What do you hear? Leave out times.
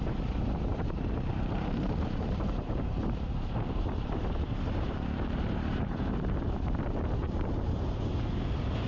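Wind buffeting the microphone of a moving motorcycle, with the motorcycle's engine running steadily underneath; a faint engine note comes and goes and shifts in pitch.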